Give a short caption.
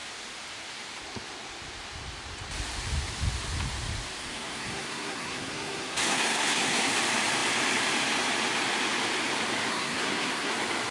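Steady rushing outdoor noise in several cut-together stretches.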